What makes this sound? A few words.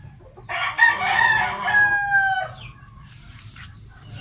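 rooster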